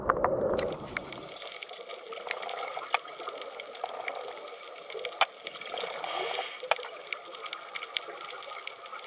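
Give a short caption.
Underwater ambience on a coral reef: a faint hiss full of fine crackling clicks.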